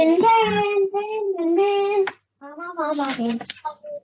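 A child's voice singing in long held notes, in two phrases with a short break a little past halfway.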